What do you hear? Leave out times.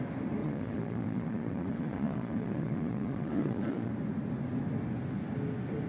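Steady low rumble of background noise in a large buffet hall.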